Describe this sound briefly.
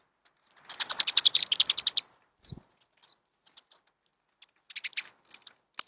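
Birds busy at a seed feeder right by the microphone, making runs of rapid clicking and fluttering.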